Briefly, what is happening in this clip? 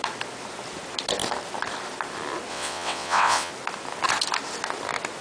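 Irregular clicks and taps of a plastic hand-squeeze dynamo flashlight being handled and turned over in the hands.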